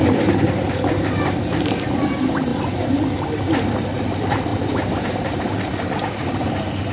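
Aquarium air pump running, its air line bubbling steadily into a bucket of water, with a low hum underneath and small pops of bursting bubbles.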